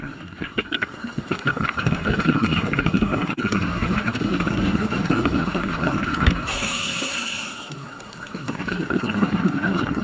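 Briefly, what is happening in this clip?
Scuba diver breathing through a regulator.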